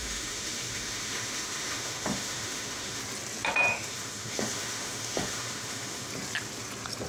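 Rice and diced vegetables sizzling in a frying pan as boiling water is poured in and stirred through with a wooden spatula, which knocks against the pan a few times, loudest near the middle with a short clink.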